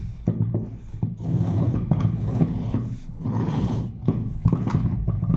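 A steady low machine hum with irregular knocks and clicks of a heavy starter motor being handled on a concrete floor.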